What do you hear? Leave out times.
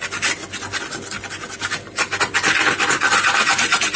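Two New Zealand green-lipped mussel shells rubbed hard against each other in water, a rapid, steady scraping to scour debris off the shells.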